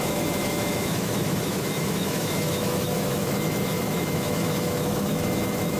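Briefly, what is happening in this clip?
EH-101 Merlin helicopter hovering, heard from inside the cabin at the open door: a loud, steady rotor and engine noise with thin, steady high tones on top.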